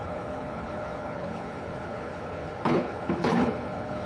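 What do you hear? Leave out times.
Gasless MIG welding machine's cooling fan running steadily with a faint whine.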